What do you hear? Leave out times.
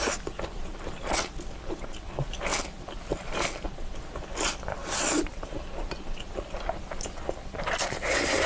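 Close-miked eating of spicy instant noodles: repeated slurping and chewing.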